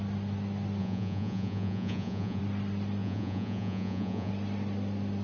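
Steady low hum over a faint hiss of room noise, with one faint click about one and a half seconds in.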